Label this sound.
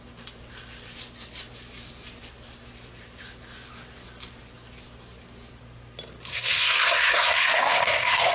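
water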